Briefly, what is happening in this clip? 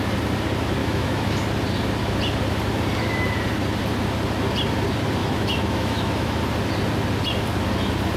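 Outdoor harbor ambience.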